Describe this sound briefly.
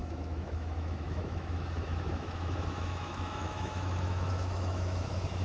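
Snow-clearing equipment at work, a plow truck and a wheel loader, their heavy diesel engines running with a steady low hum.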